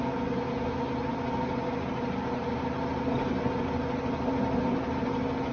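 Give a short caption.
Sprayer's diesel engine idling steadily, an even hum with no change.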